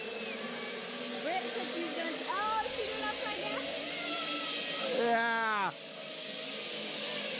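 Zip-line trolley running along the steel cable as a rider goes down, a steady whirring hiss that builds over several seconds. Voices call out over it, and near the middle a falling, whoop-like cry ends as the hiss drops off suddenly.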